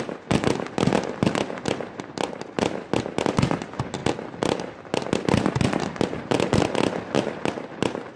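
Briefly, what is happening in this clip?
Fireworks display.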